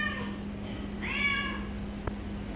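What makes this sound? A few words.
cat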